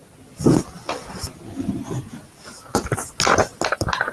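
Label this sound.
handling noise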